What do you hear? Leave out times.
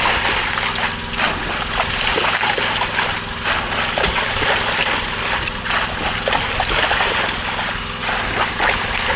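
Sea water splashing and sloshing, irregular and continuous, as a hand dip net is scooped through a dense swarm of squid at the surface. A steady low hum runs underneath.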